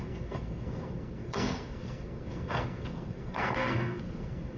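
Bottom cover of a laptop being pried off its chassis, its clips snapping loose: a sharp click about one and a half seconds in, a softer one, then a louder, longer clatter as the panel comes away.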